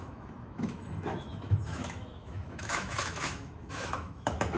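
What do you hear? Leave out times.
Steel brick trowel working on bricks and mortar, tapping bricks down and scraping off mortar in a string of irregular sharp taps and scrapes.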